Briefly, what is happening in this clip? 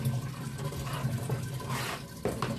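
Water running and splashing into a plastic basin as plastic flowers are rinsed without soap and stirred by hand.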